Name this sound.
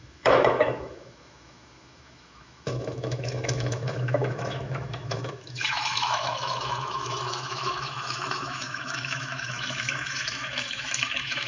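pouring water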